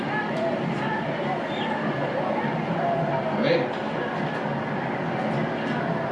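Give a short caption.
Steady murmur of a stadium crowd from a football match broadcast, with indistinct voices over it.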